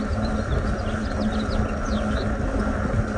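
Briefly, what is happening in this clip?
Electric bike riding along a paved street: steady wind and tyre rumble with a constant motor hum.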